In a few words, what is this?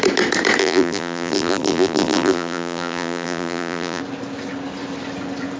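craft items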